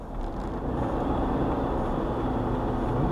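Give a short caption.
Car driving, heard from inside the cabin.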